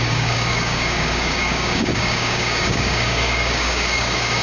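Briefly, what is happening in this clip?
Steady low hum with a faint high whine from a stopped 211 series electric train's onboard equipment, heard from inside the car.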